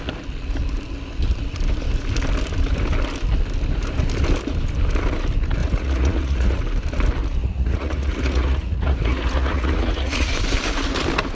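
Mountain bike descending a loose, dusty dirt trail at speed: tyres crunching over dirt and stones, the bike rattling over bumps, and heavy wind rumble on the camera microphone.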